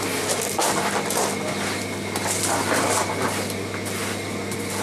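A long-handled oven rake scraping and dragging across the brick floor of a bread oven, in several rough strokes.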